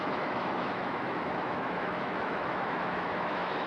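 Southern Pacific freight train rolling out of a tunnel, its cars passing at a steady pace with a constant, even rumble and rush of wheels on rail.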